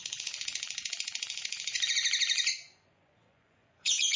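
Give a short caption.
Lovebird chattering.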